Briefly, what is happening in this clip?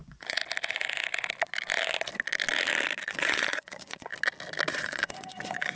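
Snap-off utility knife blade cutting through corrugated cardboard.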